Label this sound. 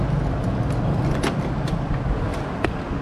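motorcycle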